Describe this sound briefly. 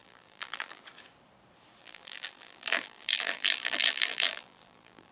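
A ferret scrabbling about inside a sandal, making dry scratching and rustling against the shoe.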